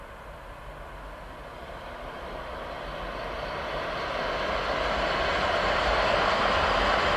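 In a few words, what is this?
freight train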